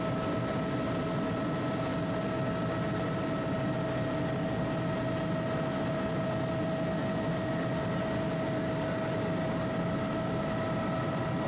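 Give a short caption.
Aircraft engine running steadily in flight, heard from inside the cabin.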